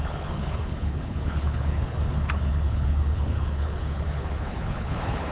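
Wind buffeting the microphone, giving a steady low rumble over a wash of outdoor noise.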